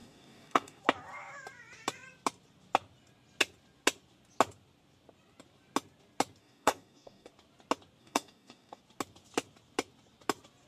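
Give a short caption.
A cleaver chopping into a sprouted palmyra palm seed on the ground, hacking it open.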